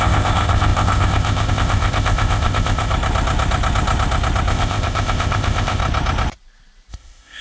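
A vehicle engine idling steadily, close by. It cuts off suddenly a little over a second before the end, leaving near quiet.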